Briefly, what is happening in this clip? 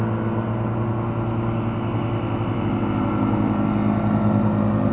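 Outboard motor on a long wooden river boat running steadily at an even pitch.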